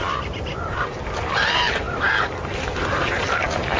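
Common ravens calling at a wolf kill: a series of short, hoarse croaks, the loudest about halfway through.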